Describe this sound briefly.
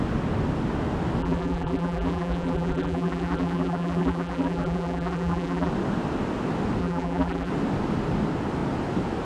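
Steady rush of the Merced River's whitewater rapids below, an even, unbroken roar of fast water.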